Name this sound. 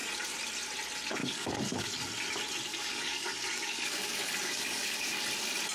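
sizzling meat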